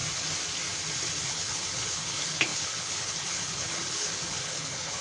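Sliced onions sizzling in hot oil in a nonstick frying pan as they are stirred and fried toward brown, a steady frying hiss. One sharp tap about two and a half seconds in.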